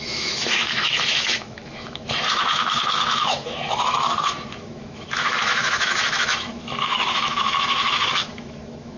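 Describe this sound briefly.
Manual toothbrush scrubbing back and forth across teeth in a foam-filled mouth.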